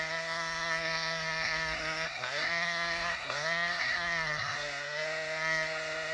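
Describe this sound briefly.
Maestro mini chainsaw running at high revs while cutting through a tree trunk.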